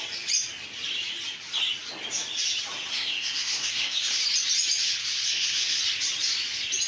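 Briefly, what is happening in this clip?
A flock of budgerigars chattering and chirping together in a dense, continuous din of many small high calls.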